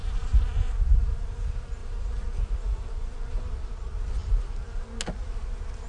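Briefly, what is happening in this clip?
Honey bees buzzing around an open hive box, a steady hum, with a low gusty rumble of wind on the microphone.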